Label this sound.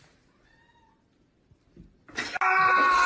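cat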